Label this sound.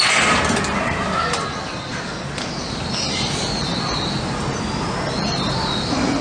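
clank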